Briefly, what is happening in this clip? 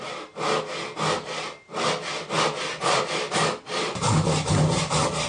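Handsaw ripping down through a board held upright in a vise, resawing it by hand.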